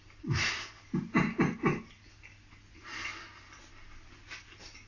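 A man's wordless sounds of enjoyment while eating: a falling groan about half a second in, then four short hums in quick succession, then a soft breath out.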